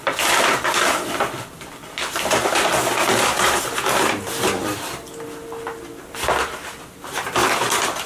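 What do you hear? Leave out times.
Brown paper takeout bags rustling and crinkling in irregular bursts as food cartons and a paper-wrapped sandwich are pulled out and handled.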